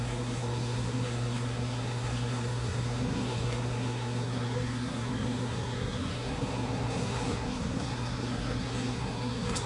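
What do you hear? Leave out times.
Adjustable-blade electric hair clipper running with a steady hum as it fades short hair on the side of the head.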